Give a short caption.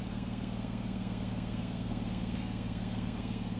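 Circular sawmill running, its large head saw cutting through a log.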